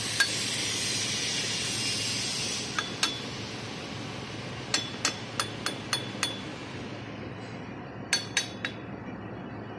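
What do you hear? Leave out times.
Sharp metallic clinks of a hammer on steel pipe, coming in short quick runs, over stretches of steady high hiss.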